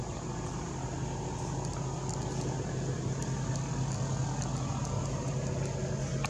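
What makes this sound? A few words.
engine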